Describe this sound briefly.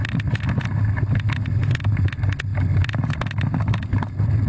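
Wind rushing over a rider-mounted camera's microphone during a fast ride on a rough dirt trail, a steady low rumble broken by frequent rattles and knocks from the bumpy ground.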